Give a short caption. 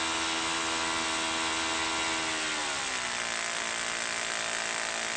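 OS FS-30 Surpass single-cylinder four-stroke glow engine running a propeller on a test stand during a performance run after a broken valve spring was replaced.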